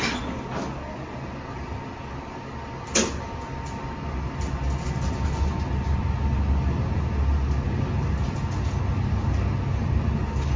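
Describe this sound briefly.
Otis elevator car travelling upward: a steady low hum and rumble from the moving car.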